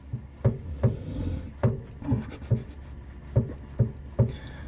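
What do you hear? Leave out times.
A large black dog licking a man's face and beard.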